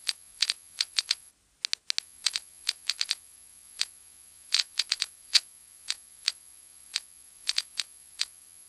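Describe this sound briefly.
Soviet DP-66 Geiger counter clicking at random, uneven intervals.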